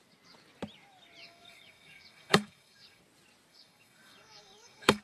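Three sharp knocks a couple of seconds apart, the second and third much louder than the first, with small birds chirping throughout.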